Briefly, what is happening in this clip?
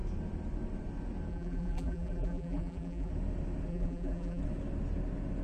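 Cabin noise of a Scania CityWide 12LF CNG city bus under way: a steady low rumble of the gas engine and road.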